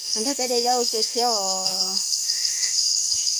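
A chirping insect calls in a fast, even pulse of about seven high chirps a second, with a steady high hiss behind it.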